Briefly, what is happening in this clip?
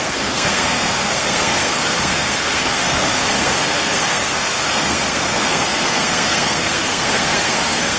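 Tall waterfall in full flow pouring onto rocks and into its plunge pool: a loud, steady rush of falling water.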